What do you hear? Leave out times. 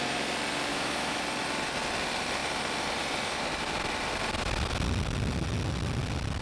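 New Holland tractor's diesel engine idling, heard up close at the engine bay.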